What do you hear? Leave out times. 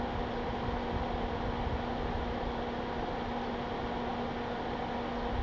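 Steady mechanical hum, like a running fan, holding one low tone with its overtones.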